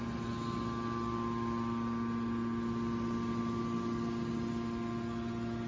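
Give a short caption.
Hydraulic power unit of a scrap metal baling press running: a steady machine hum made of a few constant tones over a noise floor.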